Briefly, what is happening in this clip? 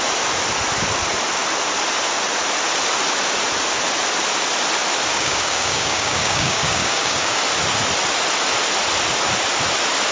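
Steady rushing of a shallow river running over stones and rapids.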